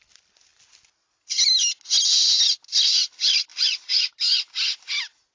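Fox call blown by mouth to lure a fox: a loud run of about nine high, wavering calls, the second the longest, each falling in pitch, starting about a second in and ending near the end. Faint ticking comes before it.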